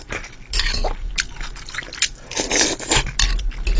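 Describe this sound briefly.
Close-miked mouth sounds of a person eating pork and rice soup: wet chewing and eating noises.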